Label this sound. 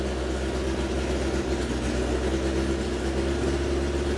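race car engine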